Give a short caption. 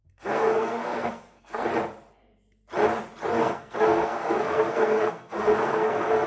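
Electric immersion (stick) blender running in a glass bowl of cake batter as flour is added. The motor hum wavers in pitch and stops and restarts several times in short bursts.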